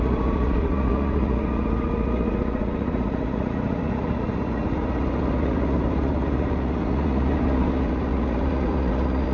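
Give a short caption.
AEG 8000 Series Lavamat washing machine on its final spin.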